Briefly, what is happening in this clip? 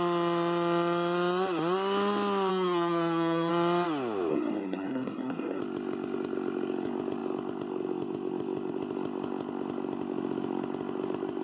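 Chainsaw running at high speed.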